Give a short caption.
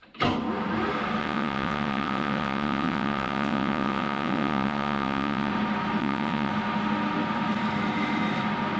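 Metal lathe running steadily while cutting a piston ring groove in an aluminium piston: an even mechanical hum with a few steady whining tones from the motor and gearing.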